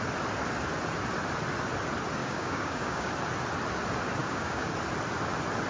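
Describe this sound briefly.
Whitewater rapids rushing steadily over boulders, a constant, even sound of churning river water.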